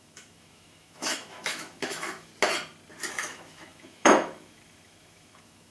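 A metal spoon clinking and scraping against a glass mixing bowl while gathering muffin batter. There is a quick run of scrapes and knocks for about three seconds, ending in one louder clack.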